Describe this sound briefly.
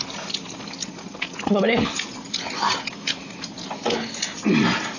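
Several people chewing and biting into pizza: soft, scattered mouth clicks and smacks.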